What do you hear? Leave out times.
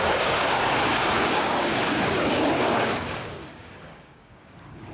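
Eurofighter Typhoon's twin EJ200 turbofan engines.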